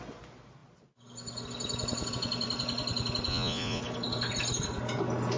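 Benchtop drill press switched on about half a second in, its motor running with a steady high-pitched whine for about four seconds. It is then switched off and winds down.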